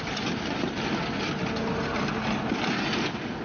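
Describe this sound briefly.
Heavy machinery at work: a steady engine drone under frequent metallic clanks and knocks.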